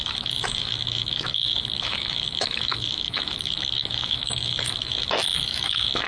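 A frog chorus makes a steady high-pitched background, with scattered crunching footsteps on gravel; the loudest crunch comes about five and a half seconds in.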